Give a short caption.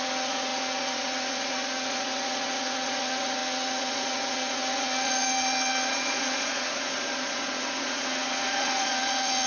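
2.2 kW CNC router spindle driving a CMT 60 mm spoilboard surfacing cutter at 12,000 rpm, skimming the face of an oak board flat: a loud, steady cutting noise with a steady whine underneath. It swells louder with a high ringing several times.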